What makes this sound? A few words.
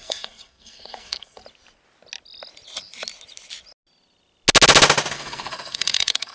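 gunshot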